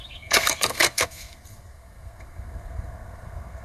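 An airsoft spring bolt-action sniper rifle (M40A3 replica) having its bolt worked: a quick run of about five sharp metallic clicks over under a second, about half a second in, as the bolt is cocked and chambered for the next shot.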